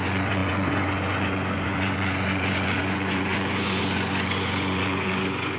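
Gasoline lawn mower engine on a home-built remote-control lawnbot, running steadily as it mows.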